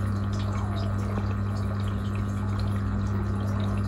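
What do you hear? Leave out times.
Aquarium filter or pump running with a steady low electric hum, over trickling, dripping water with scattered small drips and bubble ticks.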